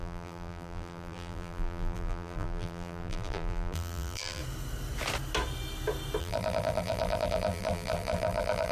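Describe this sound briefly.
Kitchen cooking sounds.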